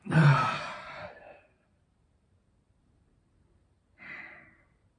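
A man's heavy sigh of disappointment, loud at the start and trailing off over about a second and a half. It is followed by a shorter, softer breath out about four seconds in.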